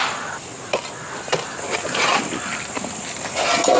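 An iron digging bar driven into hard ground, breaking up clods of red soil: a series of sharp strikes, the first three about half a second to a second apart, then softer ones.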